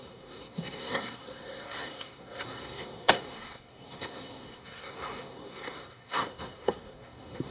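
Shovel scraping and scooping pine shavings and chicken litter out of a wooden coop run: scattered scrapes, rustles and light knocks against the wood, with a sharp knock about three seconds in.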